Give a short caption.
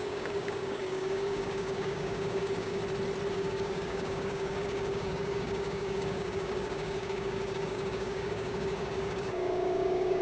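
Two-stroke outboard motor running steadily under way.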